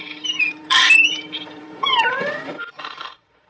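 A few cat-like meowing cries that slide up and down in pitch, with falling, yowling glides about one and a half seconds in, over a steady low hum.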